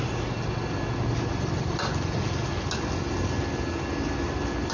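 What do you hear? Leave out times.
Metal spatula clanking and scraping against a wok while noodles are stir-fried.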